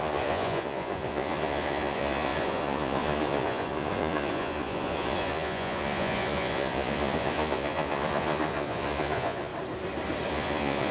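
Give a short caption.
CN mixed freight train's cars (boxcars, covered hoppers, tank cars) rolling past close by: a steady rolling noise of steel wheels on rail that holds at the same loudness throughout.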